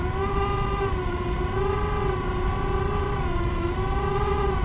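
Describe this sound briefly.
Quadcopter's motors and propellers whining in flight.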